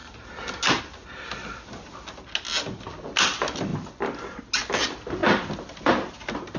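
Chrome grille inserts being pressed by hand and snapping into a Chevrolet Tahoe's front grille: a series of sharp clicks and creaks, spaced out at first and coming closer together in the second half, the loudest about three seconds in.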